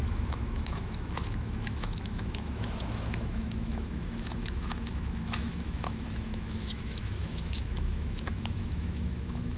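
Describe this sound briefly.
Jack Russell Terrier gnawing a bone, its teeth making irregular crunching clicks on the bone.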